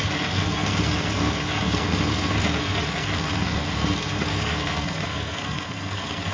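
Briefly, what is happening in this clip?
Sewing machine running at a steady speed, stitching free-motion embroidery as the hooped fabric is moved under the needle.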